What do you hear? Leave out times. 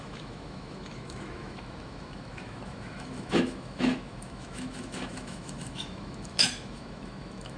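Knife and fork cutting a cooked pork steak on a plate.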